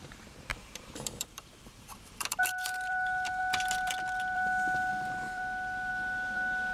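Keys jangling and clicking at the ignition of a 1999 Ford Taurus wagon. Then, about two and a half seconds in, the engine starts on a rainy cold start and settles into a steady run with a constant high whine.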